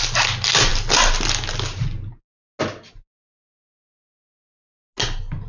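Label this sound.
card pack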